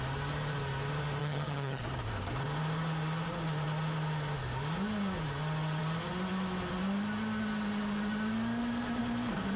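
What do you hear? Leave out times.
Hyundai i20 N Rally1 Hybrid's 1.6-litre turbocharged four-cylinder engine, heard from inside the cockpit, driven hard. The revs climb and drop over and over through gear changes and lifts.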